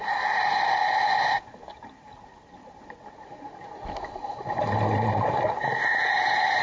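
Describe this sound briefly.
Diver's scuba regulator breathing underwater.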